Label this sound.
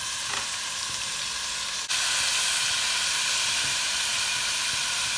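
frying meat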